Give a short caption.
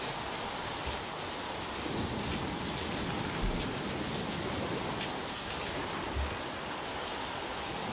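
Small sea waves breaking and washing up a sandy, pebbly shore: a steady hiss of surf that swells and eases slowly.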